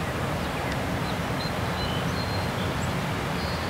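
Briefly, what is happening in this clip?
Steady outdoor rumble and hiss.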